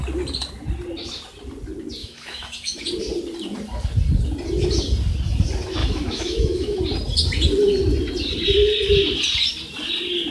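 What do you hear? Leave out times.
Domestic pigeons cooing over and over, a steady run of low, throaty arching coos.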